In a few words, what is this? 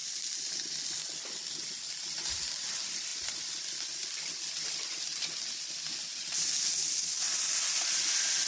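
frying meat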